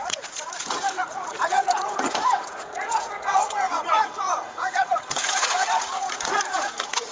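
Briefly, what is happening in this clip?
Several people shouting over one another in a chaotic emergency.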